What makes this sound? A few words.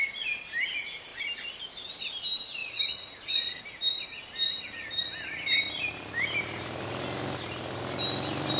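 motorcycle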